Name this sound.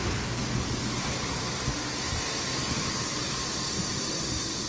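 traffic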